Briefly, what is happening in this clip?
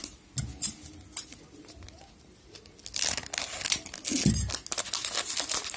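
Foil wrapper of a trading-card pack crinkling and being torn open.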